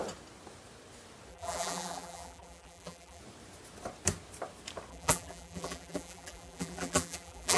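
Hard plastic robot-arm parts clicking and knocking as the plastic arm cover is pressed down over metal standoffs and the belt. There is a short scraping rustle about one and a half seconds in, then a run of sharp, irregular clicks.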